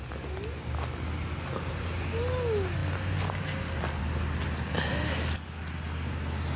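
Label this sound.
vehicle engine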